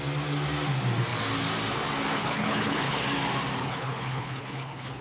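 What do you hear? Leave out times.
A motor vehicle's engine passing by.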